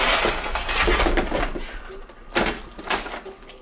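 Rustling and clatter as network cables and plastic camera hardware are handled on top of a NAS. It is loudest in the first two seconds, with two short bursts near the end.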